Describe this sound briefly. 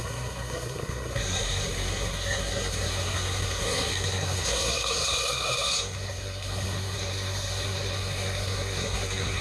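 Heavy diesel engines of a Howo dump truck and a crawler bulldozer running hard under load as the dozer pushes the sand-bogged truck. The low engine drone is steady, with a few brief high-pitched tones.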